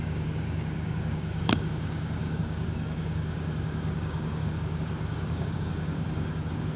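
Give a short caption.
Vehicle engine idling while the vehicle stands still, heard from inside the cabin as a steady low hum.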